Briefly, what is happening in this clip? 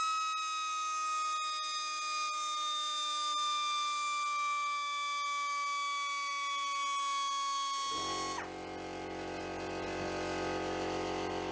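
Air die grinder running free on compressed air: a loud, high whine that slowly drops in pitch as the tank pressure falls.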